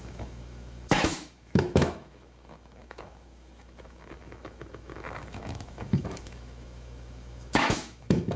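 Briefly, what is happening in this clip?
Pneumatic upholstery staple gun firing staples through vinyl into a wooden bench board.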